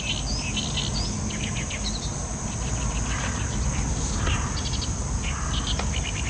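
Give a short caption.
Steady high-pitched insect chorus, with short chirps now and then and a few small clicks over a low rumble.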